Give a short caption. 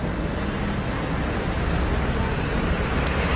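Road traffic on a city street: a steady wash of passing cars and heavier vehicles.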